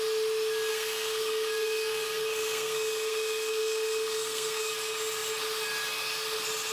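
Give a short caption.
Mafell FM 1000 router motor on a DIY CNC router, spinning at about 25,000 rpm with an 8 mm chamfer mill cutting chamfers into 5083 aluminium: a steady high hum with cutting noise.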